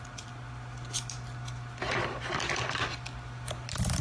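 Small clicks and scrapes of a pen and plastic highlighters being handled, starting about two seconds in, ending in a louder knock as they are set down on the laptop's plastic palm rest.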